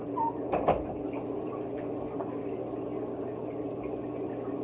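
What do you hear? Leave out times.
A steady low hum.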